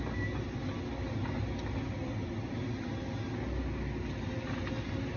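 Excavator's diesel engine running steadily under load, heard from inside the cab as the machine swings and dumps a bucket of dirt.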